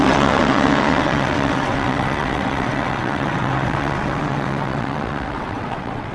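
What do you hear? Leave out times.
Road traffic.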